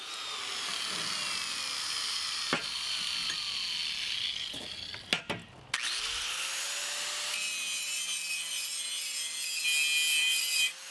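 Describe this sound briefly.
Angle grinder grinding rusty scrap steel in several short stretches, its motor whine rising and falling as the disc bites and spins down.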